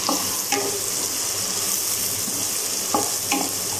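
Sliced shallots sizzling in sesame oil in a kadai, with a steady high hiss. A spatula stirs and scrapes through them in two pairs of short strokes, soon after the start and again about three seconds in.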